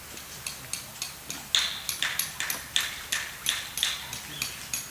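A run of sharp taps at about three a second, loudest in the middle stretch and fainter at either end, typical of a hammer driving tent pegs.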